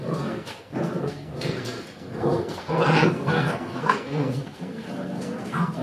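Grand Basset Griffon Vendéen and Basset Fauve de Bretagne puppies play-fighting, with repeated puppy growls and occasional yips, loudest about two and a half seconds in.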